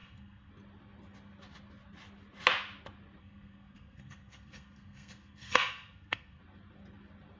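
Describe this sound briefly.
Chef's knife cutting through a peeled potato and striking a plastic cutting board.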